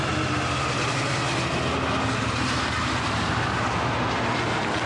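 Coaster commuter train of bilevel passenger cars, hauled by an F59PHI diesel locomotive, passing close at speed: a steady loud rush of wheels on rails over a low diesel drone.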